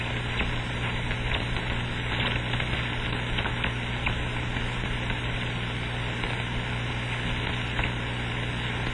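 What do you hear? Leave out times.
Upper-sideband receiver on the 11-metre band passing open-channel band noise.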